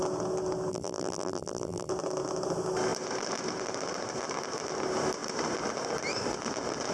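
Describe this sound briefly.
Fireworks display: a dense, continuous crackle and popping of bursting shells and crackling stars.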